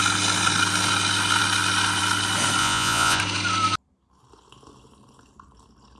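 Franke fully automatic coffee machine dispensing coffee and milk into a mug: a steady pump hum with a hiss, cutting off abruptly about three and a half seconds in. After that, only faint small sounds of sipping from the mug.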